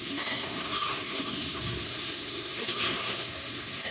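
Sliced onions, fried light brown, sizzling in hot oil while a steel ladle stirs them, scraping and clicking against the metal pot several times.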